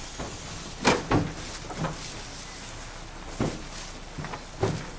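Scattered dull thuds and rustling as mesh sacks of onions are handled and heaved onto a truck, a few knocks about a second apart.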